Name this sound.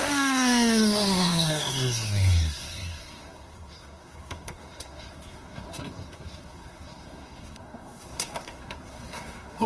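router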